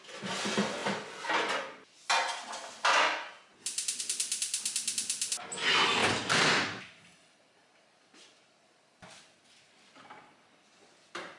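Metal baking tray and oven rack being handled at a gas oven, scraping and rattling, with an even run of rapid clicks for about two seconds midway, then the oven door being pushed shut. A few light knocks follow near the end as a wall cabinet door is opened.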